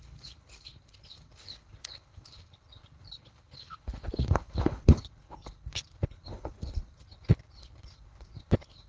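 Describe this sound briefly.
Several puppies eating together from a bowl.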